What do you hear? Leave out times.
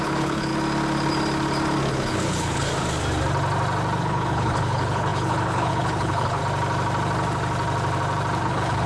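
Crane's engine running.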